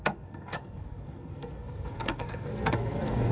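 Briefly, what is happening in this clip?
Hand tool clicking and ticking on the brass air fittings on top of a semi truck's air spring as they are tightened, in short, irregular clicks.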